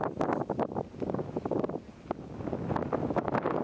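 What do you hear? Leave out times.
Wind buffeting the camera microphone: an uneven, crackling rush that swells and eases in gusts, dropping off briefly a few times.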